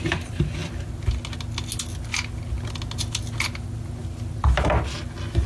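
Light clicks and taps of a popsicle-stick mousetrap-car frame, wooden dowel axle and plastic jar-lid wheels being handled on a desk, with a louder knock about four and a half seconds in.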